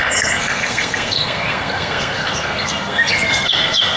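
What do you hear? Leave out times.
Songbirds singing.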